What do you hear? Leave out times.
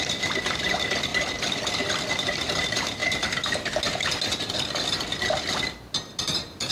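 Stainless wire whisk beating a thin mix of oil, milk and sugar in a glass bowl to dissolve the sugar: a fast, continuous rattle and clink of the wires against the glass, stopping briefly a few times.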